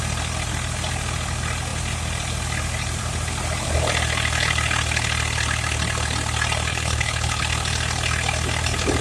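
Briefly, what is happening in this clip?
Swaraj 744 FE tractor's diesel engine running steadily while driving a wheat thresher, with a few knocks.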